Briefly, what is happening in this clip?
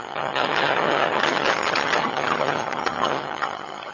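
Inside a moving car, a steady hum of road noise.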